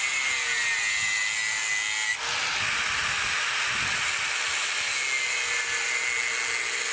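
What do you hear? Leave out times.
Electric angle grinder with a thin cut-off disc cutting through steel plate, a loud, steady grinding whine with two brief dips.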